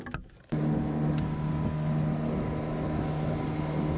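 Outboard motor running steadily at constant throttle with the boat under way, starting abruptly under a second in, with some wind on the microphone.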